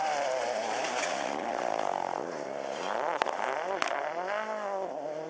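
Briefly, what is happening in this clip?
Rally car engine at high revs as it nears and passes, its note rising and falling through gear changes while it brakes for a tight corner and accelerates away.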